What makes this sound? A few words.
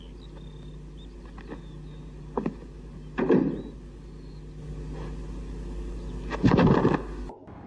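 shout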